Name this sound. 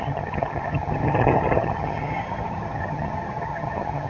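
scuba breathing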